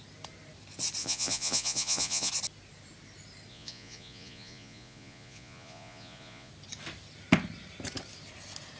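A hobby knife blade scraping rapidly along the edge of a plastic model-kit part for about two seconds, shaving it clean. Later comes one sharp tap, followed by a couple of lighter knocks.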